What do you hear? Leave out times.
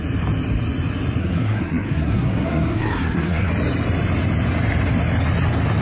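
Toyota Prado 4WD engine working up a loose dirt climb, its tyres churning the soil, growing steadily louder as the vehicle comes up close.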